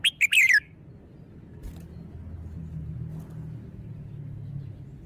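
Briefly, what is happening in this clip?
Red-whiskered bulbul singing.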